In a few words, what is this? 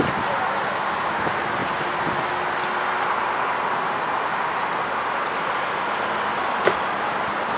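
ambient noise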